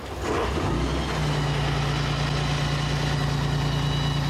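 Tracked armoured vehicle's engine starting up, catching in the first second and settling into a steady, loud idle.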